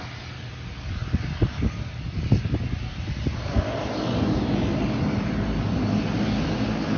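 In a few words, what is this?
turboprop aircraft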